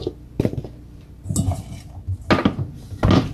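Halved Brussels sprouts being set down one at a time on a metal baking tray: a few scattered light taps, with a sharper knock about three seconds in.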